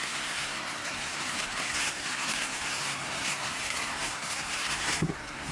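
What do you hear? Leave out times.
Aluminium foil crinkling and rustling as it is torn from the roll and pressed over roasted meat.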